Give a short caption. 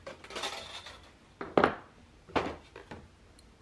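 Small metal jewelry hand tools clicking and clinking as side cutters work a wire jump ring and are swapped for pliers: a patter of light clicks.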